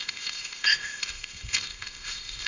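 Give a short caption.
Food sizzling in a frying pan, a steady hiss with irregular sharp pops and crackles.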